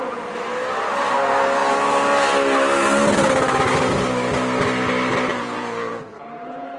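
Drift car sliding through a bend with its tyres squealing and its engine running hard; the sound swells as the car comes close. About six seconds in it cuts off abruptly, leaving a quieter engine note.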